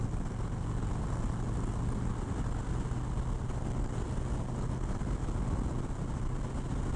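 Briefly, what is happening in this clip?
Harley-Davidson Fat Bob 114's V-twin engine running steadily at freeway cruising speed under heavy wind and road noise.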